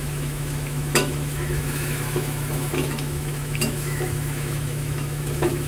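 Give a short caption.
A metal spatula stirring chicken curry and potatoes in a steel kadai, with irregular clinks and scrapes against the pan and the curry sizzling faintly underneath.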